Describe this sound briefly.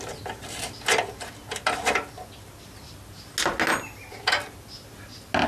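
Small rusty steel lawnmower parts clicking and clinking as they are handled and taken apart by hand.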